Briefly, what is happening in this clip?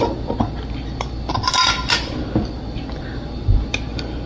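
Metal screw lid being twisted off a glass mason jar.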